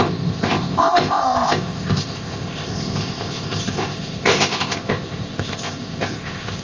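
Covered grain hopper cars of a freight train rolling past. The wheels rumble steadily on the rail, with irregular clacks as they cross rail joints; the loudest clacks come just after the start and about four seconds in.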